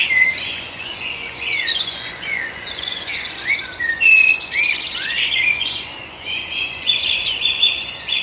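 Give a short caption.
Small birds chirping and singing in many short, overlapping calls.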